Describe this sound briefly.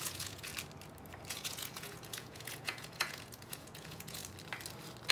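Paintbrush scrubbing worn clutch-lining dust out of a small scooter engine's clutch housing, a faint scratchy rustle with crinkling of a plastic bag and scattered light taps and clicks.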